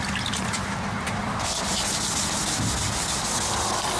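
Hand wet sanding of a fiberglass boat's gel coat with wet 600-grit wet/dry sandpaper: a steady gritty rubbing of back-and-forth strokes that settles in about one and a half seconds in. The coarse 600 grit is cutting through heavy oxidation on the gel coat.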